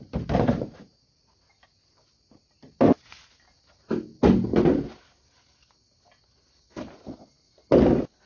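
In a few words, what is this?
chopping bamboo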